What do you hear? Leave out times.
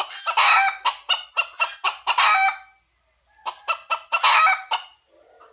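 Red junglefowl rooster calling: quick runs of sharp clucks and repeated crows, in phrases separated by short pauses.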